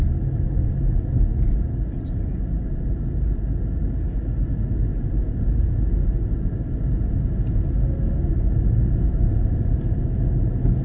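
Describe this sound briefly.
Steady low rumble of road and engine noise heard from inside a moving car, with a few faint clicks.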